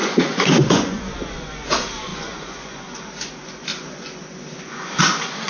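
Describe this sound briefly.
Scattered, irregular sharp clicks and knocks of a Nerf dart fight: foam-dart blasters firing and darts striking walls and floor.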